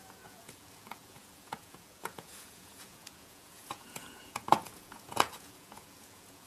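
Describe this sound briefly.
Small screwdriver tip and plastic pry tool scraping and clicking against the laptop's plastic bottom case as the adhesive rubber foot strip is pried up and peeled off. Scattered light ticks and scrapes, with a few louder sharp clicks spread through.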